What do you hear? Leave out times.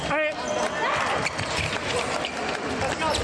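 Fencing hall sound: a steady murmur of voices, with rubber-soled shoes squeaking in short bursts on the piste and now and then a sharp knock.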